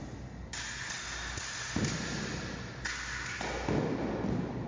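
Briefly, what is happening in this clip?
Sabres clashing in a fencing bout.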